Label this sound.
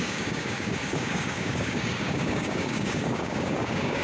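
truck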